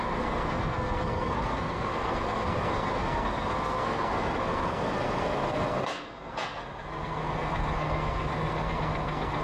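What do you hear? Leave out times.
Massey Ferguson 4610M tractor's diesel engine running steadily while it works the 931X loader up to the bale spear.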